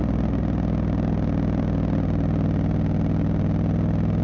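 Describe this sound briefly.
Triumph Scrambler 1200 XC's 1200 cc parallel-twin engine on the move.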